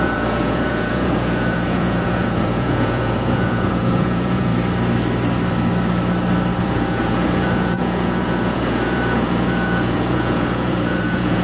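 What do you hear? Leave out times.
Marine Travelift mobile boat hoist on the move, its engine running steadily under a regular, repeating high warning beep.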